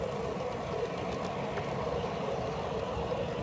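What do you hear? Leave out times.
Steady running noise of a small-scale backyard railway train's steel wheels rolling on the rails, heard from aboard one of its cars, with a steady ringing tone over the rumble.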